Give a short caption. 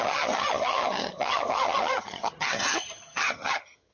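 Loud, rapid dog barking from a fake dog bark used to startle people.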